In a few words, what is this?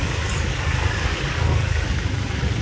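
vehicle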